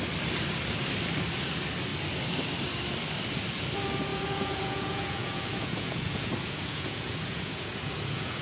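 Train running along the track far off, a steady rumble and hiss, with a horn sounding for about two seconds near the middle.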